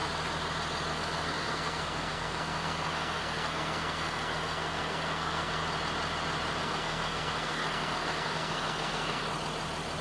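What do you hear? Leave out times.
Blue Bird school bus diesel engines running steadily as buses pull in and stand.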